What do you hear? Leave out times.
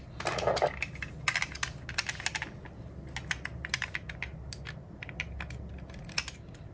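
Diecast metal model cars being handled: many small clicks and taps from doors, wheels and plastic parts.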